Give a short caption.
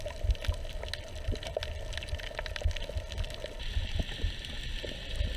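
Underwater sound picked up by a snorkeller's camera in its waterproof housing: a steady watery hiss threaded with many small clicks and crackles.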